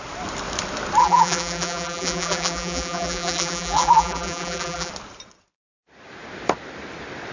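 Wood fire crackling with frequent sharp pops, with a short two-note bird call heard twice over it. After a brief cut to silence, a single sharp chop of an axe into a wooden chopping stump.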